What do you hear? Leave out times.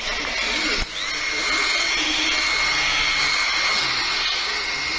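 Hand-held electric rotary sander-polisher running with a steady motor whine as its pad is worked over a painted plastic Honda Fit front bumper, taking off dirt and small scratches.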